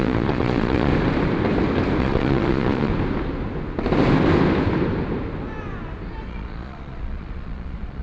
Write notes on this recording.
Sitting in the park, Fireworks sound, Footsteps, Aircraft flying through, Traffic Sound, Please turn up the volume a little. Binaural recordings, Sony PCM D100+ Soundman OKM II